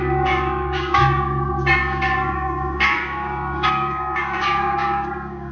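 Hanging temple bells struck again and again at uneven intervals, each strike ringing on and overlapping the next over a steady low hum.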